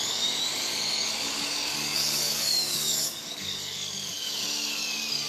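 Miter saw motor spinning up to a steady high whine, then cutting through a 1x4 board for about a second, a little over one and a half seconds in. The blade is then let up and winds down with a slowly falling whine.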